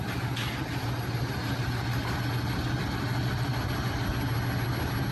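Home-built magnet motor rig running: a 12 V electric motor spinning a 5 kg flywheel and magnet crankshaft, giving a steady low mechanical hum that grows slightly louder.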